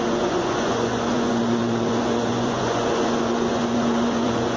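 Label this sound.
electric train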